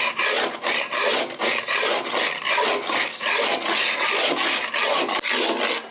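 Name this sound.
spatula scraping pan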